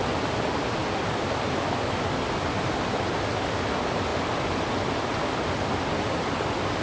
Zhonggua Rd., Puli Township, Nantou County - Stream sound
Stream sound
Zoom H2n MS+ XY
26 April 2016, ~12:00